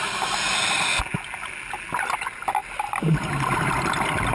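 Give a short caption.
Scuba diver breathing through a regulator underwater: a short hiss of inhalation.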